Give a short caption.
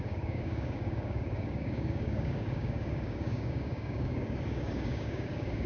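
Motorbike engine running steadily while riding along a city street, with traffic noise around it and a few short clicks.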